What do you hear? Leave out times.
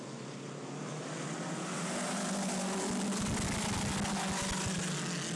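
A pack of vintage midget race cars running past at racing speed.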